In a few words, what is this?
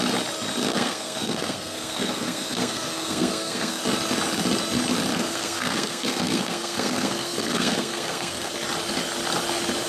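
hand mixer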